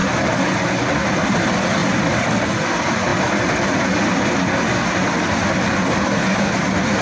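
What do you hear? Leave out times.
Case compact track loader's diesel engine running under load, driving a Centerline HS-57 manhole cutter whose toothed ring grinds a circle through the asphalt around a manhole. The result is a dense, even noise without pauses.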